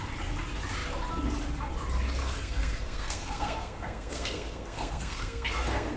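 Tap water running into a bathroom sink, splashing irregularly as hands scoop it up to rinse after tooth-brushing. The water comes on just after the start.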